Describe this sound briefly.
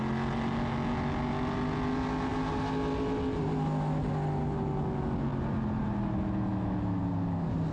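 SK Modified race car's engine heard from inside the cockpit, its pitch rising and falling in long swells several times as the driver gets on and off the throttle around the track, over steady road and wind noise.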